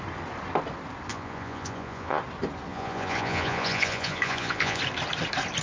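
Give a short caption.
Sugar tipped into milk in a bamboo bowl, with a couple of sharp knocks.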